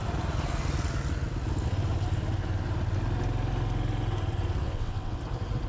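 A small engine running steadily, its rapid firing pulses heard under a hiss of wind or water.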